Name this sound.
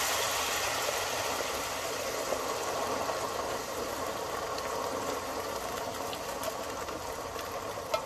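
boiling water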